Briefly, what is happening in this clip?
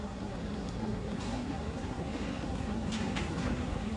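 Irizar coach's diesel engine running as the coach rolls slowly past, a steady hum that grows a little louder.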